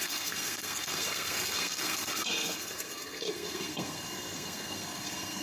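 Chicken in yogurt gravy sizzling in a nonstick pan while a wooden spatula stirs it, with fine crackling. About two and a half seconds in there is one sharp clank, then two lighter clinks as a glass lid is set on the pan, and the pan goes on simmering covered.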